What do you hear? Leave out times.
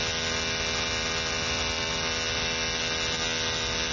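Electric toothbrush motor buzzing steadily as it vibrates one end of a stretched elastic cord, setting up standing waves in it.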